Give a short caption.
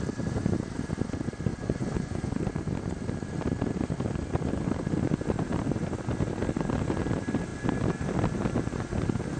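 Wind buffeting the microphone and road noise on a home-built electric motorcycle riding at steady speed, with a thin steady high whine running through it. There is no engine sound, since the bike is driven by a 24-volt electric motor.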